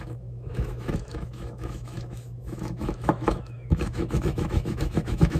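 Hands rolling a log of oven-bake polymer clay back and forth on a countertop: skin and clay rubbing and scraping against the hard surface, with many small ticks.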